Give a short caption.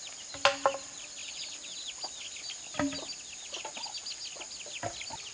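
Steady high insect drone with a hen clucking and a few scattered knocks.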